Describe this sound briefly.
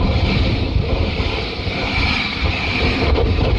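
Freight train of container and tank wagons passing close at speed.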